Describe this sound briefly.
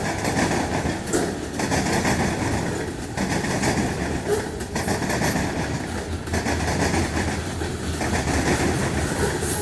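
Norfolk Southern mixed freight train's cars (tank cars and covered hoppers) rolling past: steel wheels clacking rhythmically over rail joints over a steady rolling rumble.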